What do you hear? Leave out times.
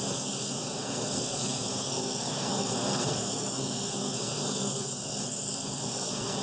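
Steady, unbroken rushing hiss of a paint booth's exhaust fan running.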